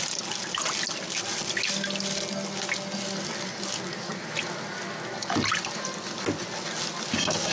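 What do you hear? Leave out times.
Water splashing and dripping in a plastic tub as hands rub a roasted poblano pepper under the water to slough off its charred skin.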